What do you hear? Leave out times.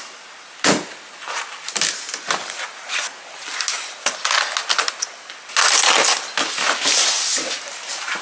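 Kitchen handling sounds: scattered clicks and knocks of utensils and dishes.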